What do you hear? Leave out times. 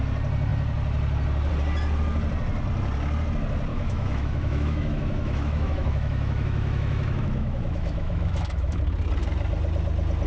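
UTB 445 tractor's diesel engine running steadily while the tractor drives, heard from inside its cab, with scattered short knocks and rattles.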